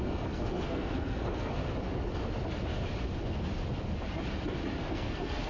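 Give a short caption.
Passenger train running steadily, heard from on board: a constant rumble of the wheels on the rails with light clicks running through it.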